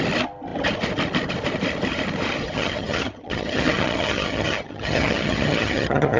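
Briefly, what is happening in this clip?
Drill press running a large Forstner bit boring holes into a plywood board: a dense rasping cut with fast chatter over the motor's steady whine.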